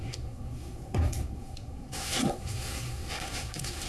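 A plastic cup knocks down on a work table about a second in, followed by rustling and handling noise from gloved hands and a towel, over a steady low hum.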